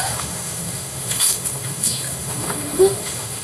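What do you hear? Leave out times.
Close-up chewing and biting of cooked eel.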